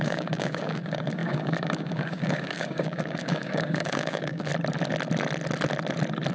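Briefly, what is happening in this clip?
Mountain bike riding over a rocky dirt trail: a steady rush of tyre and wind noise with frequent clicks and knocks from the bike rattling over stones and bumps.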